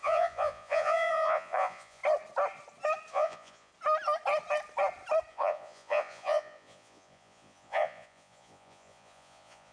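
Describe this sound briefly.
Beagles baying on a rabbit's trail: several hounds give short, rapid, overlapping bays.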